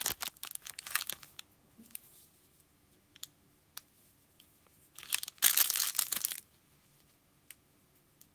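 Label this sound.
plastic bag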